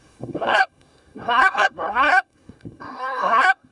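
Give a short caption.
Canada goose honks and clucks blown on a hunter's goose call, loud and close, in a string of sharp calls that break up in pitch, coming in quick groups of two or three with short gaps: calling to an approaching flock to bring it into the decoys.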